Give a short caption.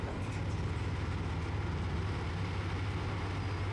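Diesel engine of heavy earthmoving machinery running steadily, with a deep, constant engine note.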